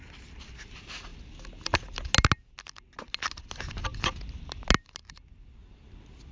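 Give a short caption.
Handling noise from a small camera being moved and set down on a tennis court's asphalt surface: scraping, rustling and clicking.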